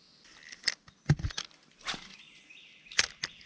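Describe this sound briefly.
Short swishes and clicks from a light spinning rod and reel being cast and handled.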